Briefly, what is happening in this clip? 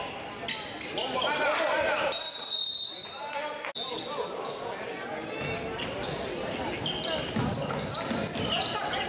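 High school basketball game in an echoing gym: a basketball dribbling, players and spectators shouting and talking.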